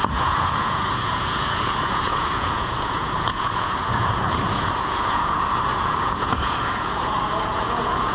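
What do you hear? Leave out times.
Ice arena ambience: a steady rushing noise with a few light knocks and scrapes from skates and sticks on the ice.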